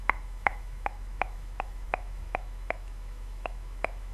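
A steady series of about a dozen sharp mouth clicks, roughly three a second, with a brief pause past the middle.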